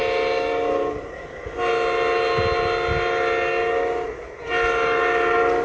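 Sound-equipped G-scale model diesel locomotive blowing a recorded multi-chime air horn in separate blasts. One blast ends about half a second in, a long one follows, and a short one comes near the end: part of the long-long-short-long grade-crossing signal.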